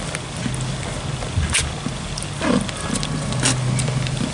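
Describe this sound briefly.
Mother cat purring low and steadily while her kittens nurse.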